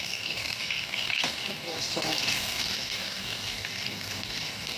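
Battered banana fritters deep-frying in hot oil: a steady sizzle full of small crackling pops, with a sharp click about one and a half seconds in.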